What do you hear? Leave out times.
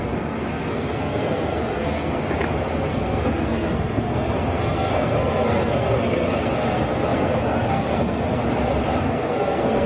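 Diesel engines of an Austal 40 m high-speed catamaran ferry running as it pulls away from the berth.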